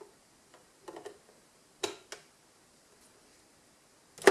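Scattered small plastic clicks and taps as the pivot-wheel housing is handled and set into the underside of a Roborock robot vacuum: a few light ticks about a second in, two sharp clicks at about two seconds, and one louder clack near the end.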